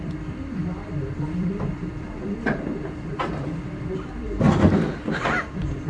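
A baby shifting and bumping against a hollow plastic toy box as it tips over the rim, with a couple of light knocks and then a louder scraping bump a little past three-quarters through. Faint voices and a steady low hum sit underneath.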